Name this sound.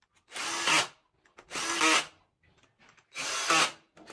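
cordless drill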